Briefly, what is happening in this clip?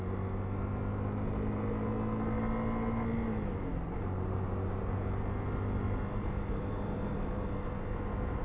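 Yamaha Fazer 250's single-cylinder four-stroke engine pulling away.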